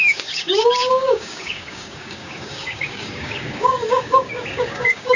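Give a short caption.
Birds calling.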